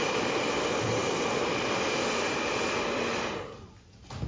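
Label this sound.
hair dryer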